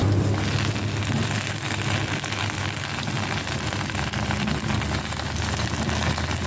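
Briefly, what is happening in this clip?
Scrambled egg and leafy greens sizzling in hot oil in a steel wok, a steady frying hiss.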